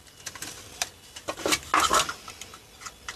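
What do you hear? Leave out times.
Hands handling a plastic cordless-drill battery case and a wired pack of 18650 lithium-ion cells: scattered clicks, taps and knocks of hard plastic.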